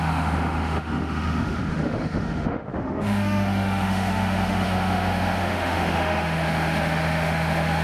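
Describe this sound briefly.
RED V12 twin-turbo diesel engine of an Air Tractor 301 crop duster, running and turning its propeller, with a thin high whine above the engine note.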